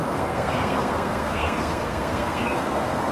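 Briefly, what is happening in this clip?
Outdoor ambience.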